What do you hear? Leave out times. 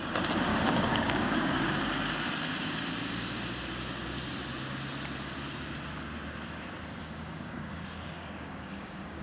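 German fire brigade crew van's two-tone siren (Martinshorn) approaching, alternating between a high and a low tone and growing steadily louder.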